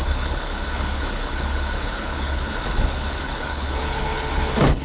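Steady road and engine rumble heard from inside a moving car. About four seconds in, a car horn sounds for roughly two seconds as another car cuts across in front, with a sudden loud thump in the middle of it.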